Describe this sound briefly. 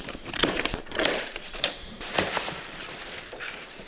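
Unboxing a compressor fridge: cardboard box flaps scraping and thudding as the fridge is lifted out, with its plastic wrapping crackling and several sharp knocks.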